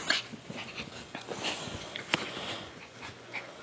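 A Chihuahua playing with a plush toy, pawing and mouthing it: soft rustling and scattered short clicks. The sharpest come right at the start and a little over two seconds in.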